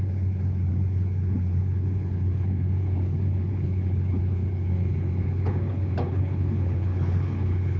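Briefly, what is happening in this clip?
Komatsu hydraulic excavator's diesel engine running steadily as the machine crawls through deep mud, with a few short knocks scattered through it.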